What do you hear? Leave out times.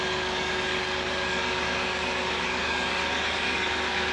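Fire ladder truck's diesel engine running steadily to power the aerial ladder as it is raised.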